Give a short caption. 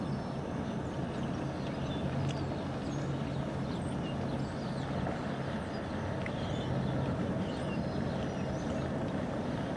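Steady low rumble of outdoor background noise, with faint, short bird chirps scattered throughout.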